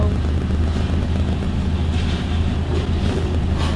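Car engine idling steadily, heard from inside the car with the driver's window open, with faint voices in the background.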